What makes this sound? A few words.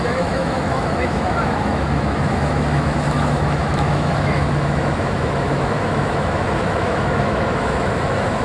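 bus engine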